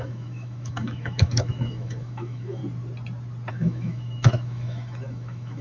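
Computer keyboard keystrokes and mouse clicks: a quick run of key taps about a second in, a single louder click about four and a half seconds in, and a few more taps near the end, over a steady low hum.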